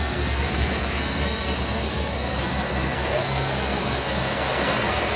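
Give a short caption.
Multirotor drone's propellers and motors whirring steadily in flight.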